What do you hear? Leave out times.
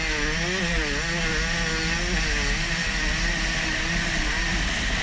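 Dirt bike engine running hard under the rider.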